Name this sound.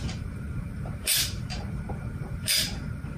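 caulking gun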